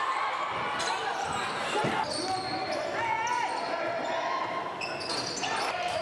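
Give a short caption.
Live game sound from a high school basketball game: a steady babble of crowd and player voices and shouts, with the ball thudding on the hardwood court, echoing in a large gym.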